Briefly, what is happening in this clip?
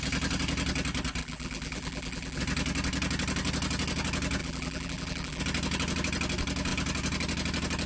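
1998 Honda Shadow Spirit VT1100C's V-twin running through straight drag pipes with a steady, deep pulsing exhaust beat, on its first start-up while its fuel pump still needs replacing.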